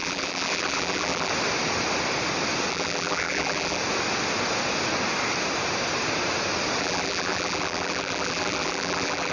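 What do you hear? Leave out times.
Steady rush of a fast, muddy creek pouring over rapids and falls.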